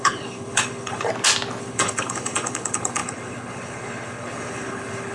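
Keys pressed on an IBM ThinkPad 600E laptop keyboard: a few separate clicks, the loudest about one and a half seconds in, then a quick even run of lighter taps that stops a little after three seconds, leaving a faint steady hum.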